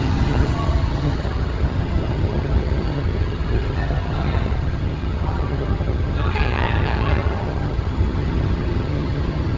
嘉義客運北港站, Beigang Township, Yunlin County - At the bus terminal
At the bus terminal, Old bus terminal, lunar New Year
Binaural recordings, Sony PCM D100+ Soundman OKM II